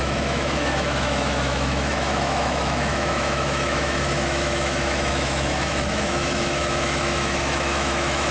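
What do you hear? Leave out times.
Iseki rubber-tracked tractor's diesel engine running steadily while the tractor crawls along a dirt path, one even engine note with no revving.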